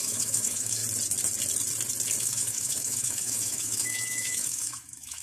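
Water gushing steadily from the inlet of a SANYO/AQUA top-load washing machine into its drum as it fills, a full-strength flow that counts as standard; a weak supply here is what trips the E1 error. The pour falls away sharply about five seconds in.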